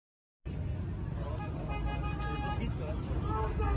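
Street noise with a heavy low rumble, cutting in suddenly after a moment of silence; about two seconds in, a car horn sounds steadily for under a second.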